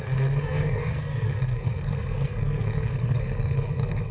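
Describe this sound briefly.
Rally car's engine running hard as the car drives fast over a gravel road, heard from inside the cabin along with road noise.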